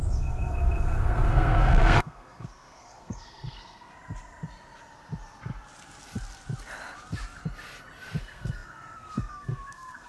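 A loud rushing noise swells for about two seconds and cuts off suddenly. A slow heartbeat follows, a pair of low thumps about once a second, with a faint tone slowly gliding in pitch and a few high chirps above it.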